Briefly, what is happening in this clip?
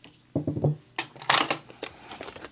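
A plastic rotary paper trimmer handled and moved aside on a wooden tabletop: a few sharp knocks and scrapes.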